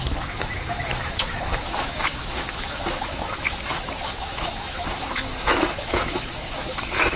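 A man eating grilled fish with his fingers: wet chewing and lip smacks, with scattered short mouth clicks, the loudest about five seconds in and near the end.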